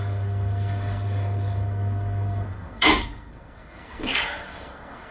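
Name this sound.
power tool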